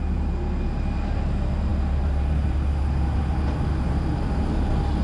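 Steady low rumble of airport apron noise: parked jet aircraft and ground equipment running.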